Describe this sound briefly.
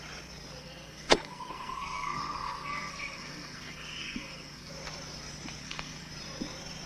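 Rainforest ambience.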